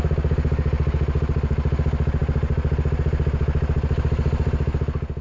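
Motorcycle engine idling with an even, rapid pulsing beat, fading out near the end.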